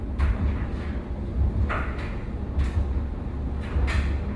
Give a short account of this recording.
Dryer sound, Binaural recordings, Sony PCM D100+ Soundman OKM II